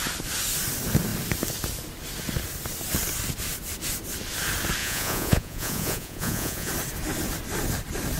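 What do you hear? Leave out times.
Soft back-scratching: fingernails scratching in irregular strokes.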